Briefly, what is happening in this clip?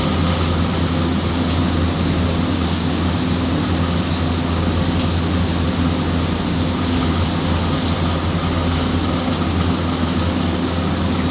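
Steady rain falling, a continuous even hiss with a constant low hum under it.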